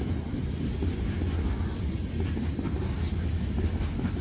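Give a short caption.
Loaded freight cars (covered hoppers and gondolas) rolling past close by: a steady heavy rumble of steel wheels on rail with clickety-clack over the joints.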